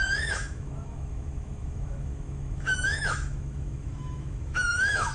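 An Asian koel calls three times, each call about half a second long, rising briefly and then falling in pitch.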